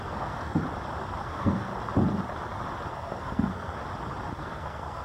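Floating pond fountain spraying, a steady splashing rush of falling water, with a few brief low bumps.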